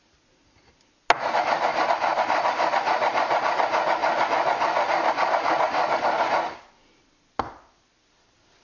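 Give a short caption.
The rim of an upturned glass cup scraping round and round on a floured wooden cutting board as it is turned over a ricotta patty to shape it: two long stretches of steady, rough rubbing.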